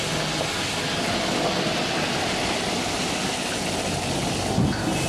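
Stir-frying in a wok over a fierce burner: a steady, loud sizzling hiss.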